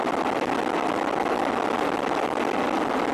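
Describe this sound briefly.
Steady rush of air over a Cularis FPV model glider in flight, its electric motor throttled back to almost nothing; an even hiss with no pitch to it.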